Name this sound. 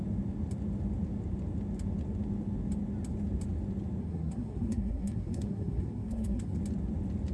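jet engine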